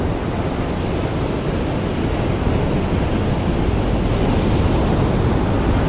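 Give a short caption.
Rough sea surf breaking on a sandy beach.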